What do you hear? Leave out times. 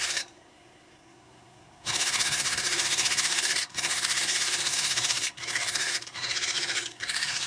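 AirCat 1870-P pneumatic impact wrench hammering on the lug nuts of a large wheel.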